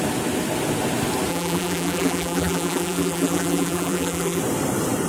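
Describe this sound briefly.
Muddy floodwater rushing and churning through a breach in an earthen road embankment, a steady loud rush of water. The cut had been opened only about a foot and has been widened by the flow.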